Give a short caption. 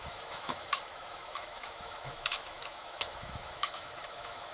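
Scattered clicks and taps of flat-pack furniture fittings and dowels being pushed and worked into particleboard panels during assembly.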